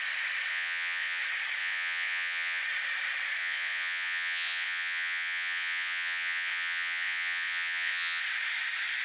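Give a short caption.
Sound-equipped HO-scale KiHa 82 diesel railcar models running by, their DCC sound decoders playing diesel engine sound through small speakers along with the models' own mechanism and wheel noise as one steady running noise.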